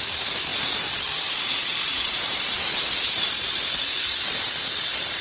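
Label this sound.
angle grinder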